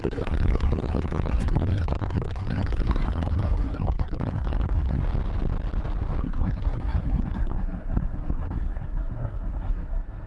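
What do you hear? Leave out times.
Honda CBR125R's single-cylinder 125 cc four-stroke engine at road speed under heavy wind rush on the camera microphone, loud and saturated.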